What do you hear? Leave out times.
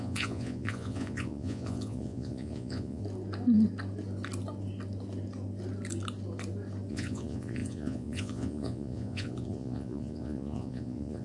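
Close-up chewing of crispy fried shrimp, with many short crisp crunches over a steady low hum.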